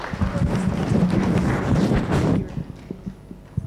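A small audience applauding, the clapping stopping about two and a half seconds in, followed by a few scattered faint knocks.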